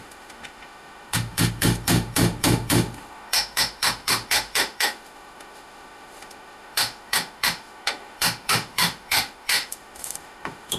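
Hammer striking a chisel to mortise out the latch-plate recess in the wooden edge of a door. There are two runs of quick sharp taps, about four or five a second: the first starts about a second in and eases to lighter taps, and the second follows about six and a half seconds in.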